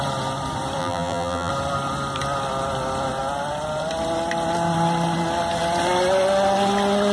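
Motor of a radio-controlled model speedboat running on the water. Its pitch sinks and rises with the throttle, and it grows louder near the end as the boat turns back toward the bank.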